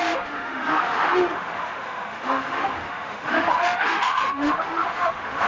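Off-road race truck's engine heard from inside the cab, revving up and down again and again under throttle over steady tire and wind noise. It eases off for a moment in the middle before picking up again.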